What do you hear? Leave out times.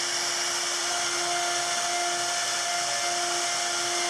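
CNC router spindle running with a steady high whine while its bit carves a relief pattern into a wooden panel, with an even hiss from the cutter chipping the wood.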